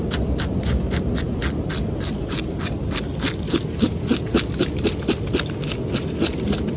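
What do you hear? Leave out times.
Hunting knife scraping the large scales off a red drum, in quick repeated strokes, each a short rasp.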